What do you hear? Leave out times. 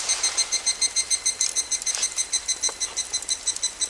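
Wood fire crackling with scattered sharp pops in a small metal fire box.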